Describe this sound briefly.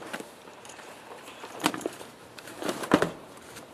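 A deflated Saturn SK470 inflatable boat being pulled from its box, rolled along a wooden dock and unrolled: its PVC fabric rustles, with scattered knocks and thuds from its fittings and handles on the decking.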